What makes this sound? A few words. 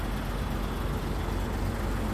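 truck engine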